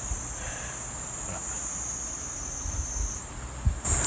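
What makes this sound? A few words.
insects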